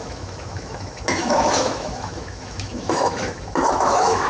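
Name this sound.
spatula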